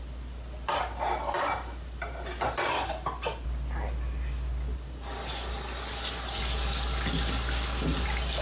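A few sharp clatters of kitchenware being handled and set down in the first half. Then, about halfway through, a kitchen tap is turned on and runs steadily into the sink for hand washing.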